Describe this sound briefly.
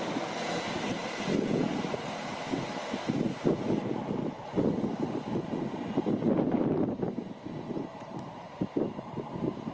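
Northern Class 158 diesel multiple unit pulling away from the platform. Its underfloor diesel engines build up in loudness.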